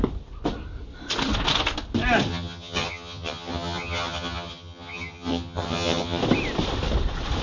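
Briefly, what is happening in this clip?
Crinkling, rustling and scraping of foil-faced insulation rolls being lifted and unrolled by hand, in many short crackles.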